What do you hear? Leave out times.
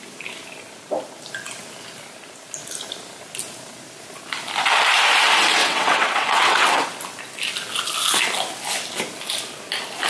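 Close-miked eating sounds: a person chewing chicken nuggets and french fries, with wet mouth noises and crisp crunches.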